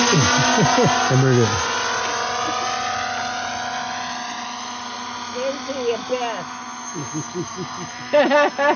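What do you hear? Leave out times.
Small quadcopter drone's propellers whining in several steady tones, fading away as the drone flies out into the distance.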